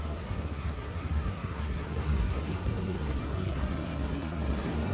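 An engine idling steadily: a continuous low rumble.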